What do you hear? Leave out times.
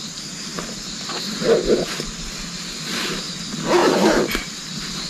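A steady, high-pitched chorus of insects with a few faint small handling noises.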